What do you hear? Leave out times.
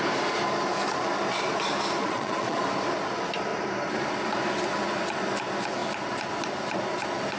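Knife chopping shallots and garlic on a wooden cutting board.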